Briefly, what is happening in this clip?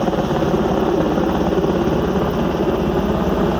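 Helicopter hovering overhead with a load on a long line: a loud, steady drone of rotor and turbine engine whose pitch drifts slightly up and down.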